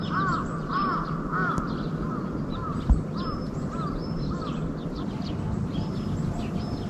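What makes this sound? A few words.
crow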